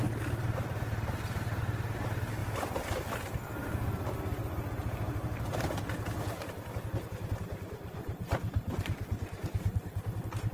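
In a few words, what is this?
motorbike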